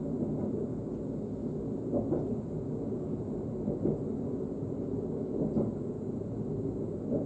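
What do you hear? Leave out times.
Inside the cab of an ES2G Lastochka electric train running along the track: a steady rumble of the running gear.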